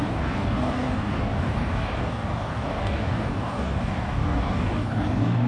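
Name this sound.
road traffic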